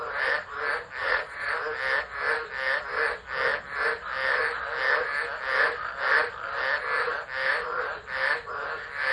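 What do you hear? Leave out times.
Tropical frogs calling in a chorus during a wet-season storm.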